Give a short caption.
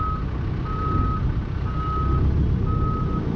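Cat D5K dozer's diesel engine running close by.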